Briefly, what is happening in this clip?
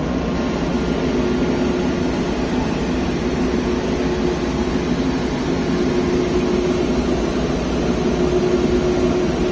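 Steady mechanical hum with a hiss beneath it, like a fan running.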